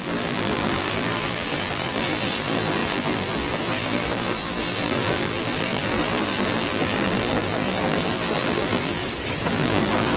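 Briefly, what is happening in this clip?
Loaded freight cars rolling past at speed: a steady clatter of steel wheels on the rails, with a faint high wheel squeal that comes and goes.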